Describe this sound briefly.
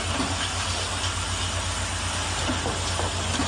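Lipstick-cap assembly machine running: a steady low hum with a constant hiss, broken by frequent short, irregular clicks and clacks from its pneumatic cylinders and the plastic cap parts being fed and pressed together.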